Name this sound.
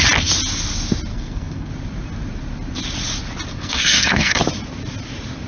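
paper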